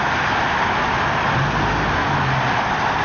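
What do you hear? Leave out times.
Steady, loud roar of traffic around a busy airport, jet engines and road vehicles together.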